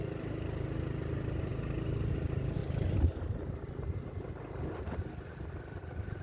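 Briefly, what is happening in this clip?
Small motorcycle engine running while riding, with wind buffeting the microphone.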